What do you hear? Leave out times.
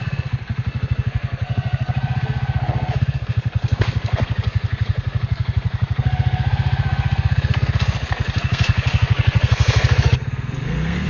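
Adventure motorcycle engine running at low speed over a rocky trail, with a few knocks.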